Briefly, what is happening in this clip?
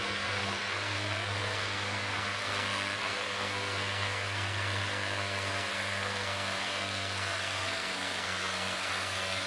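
Farmall tractor engine running steadily under load, pulling a weighted sled at a set pace.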